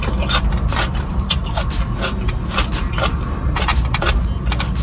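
Close-up chewing and mouth clicks, with a fork tapping and scraping a foam takeout clamshell, over a steady low hum.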